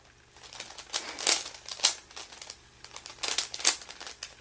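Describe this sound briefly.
A Meffert's 4x4 puzzle cube being turned rapidly by hand: its plastic layers click and clack in quick runs of turns.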